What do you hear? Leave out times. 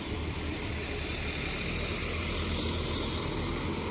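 Alstom Coradia LINT 54 diesel multiple unit running past close by, its diesel engines growling low under the hiss of wheels on rails.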